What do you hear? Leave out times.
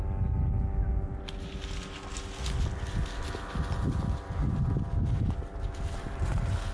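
Wind buffeting the microphone and the rustle and tread of footsteps through dry grass, over the steady drone of a distant engine.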